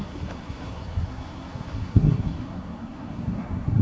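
Wind buffeting the microphone, a low rumbling noise, with one short low sound about two seconds in.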